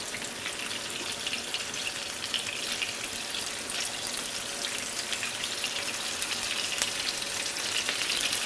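Flour-dredged pieces of baccalà (salt cod) frying in hot olive oil in a frying pan: a steady crackling sizzle that grows a little louder as more pieces go in. The sizzle is the sign that the oil is hot enough for frying.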